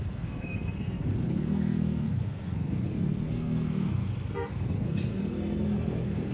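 Motorcycle engines in street traffic, revving up and easing off in turn, with a short horn toot about four and a half seconds in.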